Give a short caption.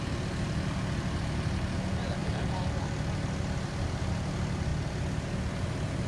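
Steady low hum of an idling vehicle engine, with faint distant voices.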